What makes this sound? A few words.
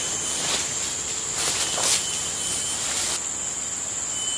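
footsteps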